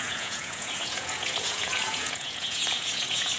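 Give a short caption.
Masala-coated prawns deep-frying in a kadai of hot oil, the oil sizzling and crackling steadily as more pieces are dropped in by hand.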